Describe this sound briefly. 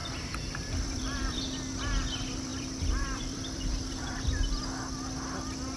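A flock of waterbirds calling over and over, with short arched honking or quacking calls overlapping. A steady low hum runs underneath.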